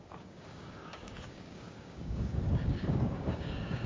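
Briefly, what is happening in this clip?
Wind gusting over the camera microphone.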